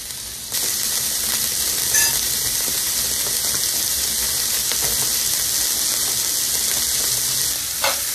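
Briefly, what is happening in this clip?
Marinated shiitake mushroom strips sizzling steadily as they sauté in a nonstick frying pan.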